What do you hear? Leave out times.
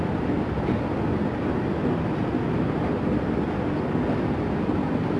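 Steady room tone: a low hum with a faint hiss, unchanging throughout.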